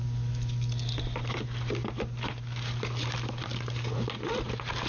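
Handling noise as a Swiss Army knife is tucked into a pocket on a fabric bag's flap: scattered rustles, scrapes and small clicks of fabric and knife, busiest near the end, over a steady low hum.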